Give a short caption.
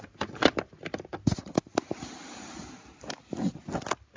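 Small plastic toy pieces and a plastic playhouse being handled up close: irregular light clicks, knocks and scrapes.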